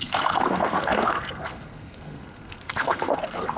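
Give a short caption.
Canoe paddle strokes.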